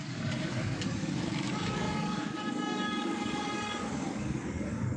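Busy street traffic, with motorcycle and car engines running close by. A vehicle horn sounds one steady blast of about three seconds, starting about one and a half seconds in.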